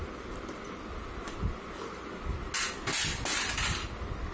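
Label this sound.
hand claps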